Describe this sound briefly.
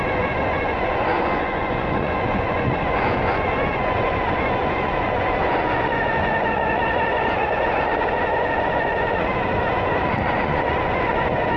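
Suzuki V-Strom 1000's V-twin engine running under throttle as the motorcycle climbs a dirt hill.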